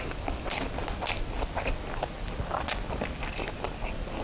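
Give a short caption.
Close-miked chewing: a person eating a mouthful of rice, with scattered wet clicks and smacks of the mouth.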